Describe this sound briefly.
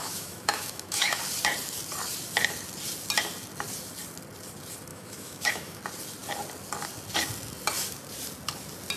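Rice being dry-roasted in a little oil in a stainless steel kadhai: a slotted steel spoon stirring and scraping the grains against the pot with frequent light clinks, over a faint sizzle.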